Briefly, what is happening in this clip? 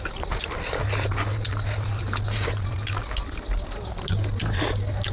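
Close-miked chewing and wet mouth clicks and smacks from eating chewy pork intestines and rice by hand.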